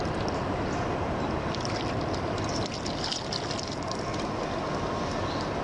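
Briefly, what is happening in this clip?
Hooked steelhead thrashing and splashing at the surface close to the bank as it is played toward the net, over a loud steady rushing noise.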